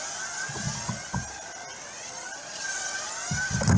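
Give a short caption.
Two-stroke kart engine: after a quiet stretch with faint engines of passing karts and a few knocks, a loud choppy burst as the engine is started.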